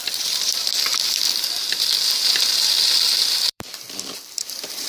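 Shashlik meat and onions sizzling in a wire grill basket over glowing charcoal in a stove firebox, a steady hiss with small crackling pops. The sizzle stops abruptly about three and a half seconds in.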